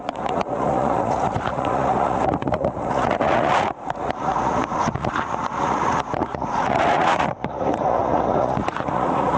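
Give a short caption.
Fisher & Paykel Nautilus dishwasher mid-wash, heard from inside the tub: a dense rush of water jets spraying across the racks and pelting the camera, over the running wash pump.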